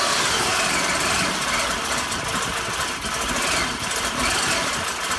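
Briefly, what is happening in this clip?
Toyota 5VZ-FE 3.4-litre V6 running rough after a head gasket replacement.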